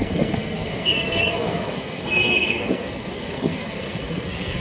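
Outdoor traffic ambience: a steady low rumble of vehicles moving around an open car park, with short high-pitched tones heard about a second in, in the middle and near the end.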